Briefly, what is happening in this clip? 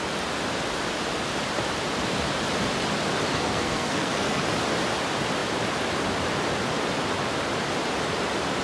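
A steady, even rushing hiss with no strokes or rhythm, holding at one level throughout.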